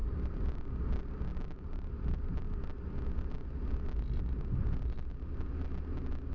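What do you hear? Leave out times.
A car being driven: steady low rumble of the engine and tyres on the road, heard from inside the car.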